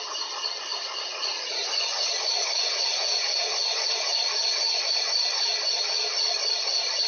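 Van Norman Perfecto 777 boring bar running, its cutter boring out a cylinder in a cast-iron 454 big-block Chevy block. It makes a steady high-pitched whine over a hiss of cutting, which grows louder about one and a half to two and a half seconds in.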